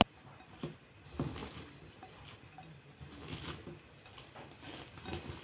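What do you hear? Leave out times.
Hands mixing shredded cabbage with flour and spices in a bowl: soft, irregular rustling and squishing strokes.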